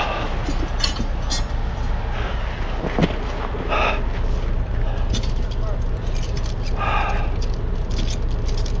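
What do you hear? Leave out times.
Steel tire chains clinking and rattling as they are handled and fitted around a truck's drive tire, over the steady drone of an idling truck engine.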